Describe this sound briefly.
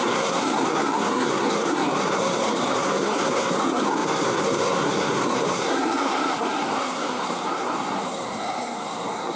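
Bombardier Q300 (Dash 8-300) turboprop taxiing close by: a steady loud rush of propeller and engine noise with a high turbine whine over it. From its twin Pratt & Whitney Canada PW123-series engines.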